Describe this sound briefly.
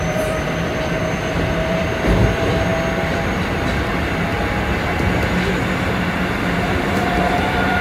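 Kintetsu 7000 series electric train under way.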